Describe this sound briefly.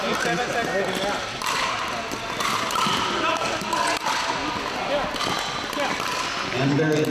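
Pickleball paddles popping against the hard plastic ball, with the ball bouncing on the hardwood floor, as sharp knocks at irregular intervals. They come from several courts at once, mixed with players' voices in a reverberant gym.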